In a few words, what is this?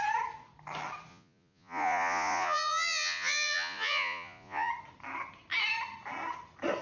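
dog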